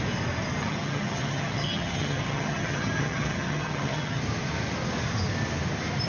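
Steady noise of heavy, congested street traffic: a jam of jeepneys, tricycles, motorcycles and cars idling and creeping along.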